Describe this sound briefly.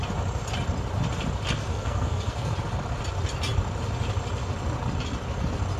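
Tractor engine running steadily while it works up paddy-field bunds.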